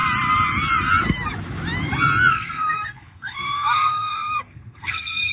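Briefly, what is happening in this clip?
Several people screaming together in long, high screams that overlap, rise and fall.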